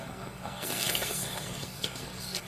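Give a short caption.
Close-up mouth sounds of eating Shin Ramyun instant noodles.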